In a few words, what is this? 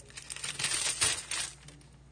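clatter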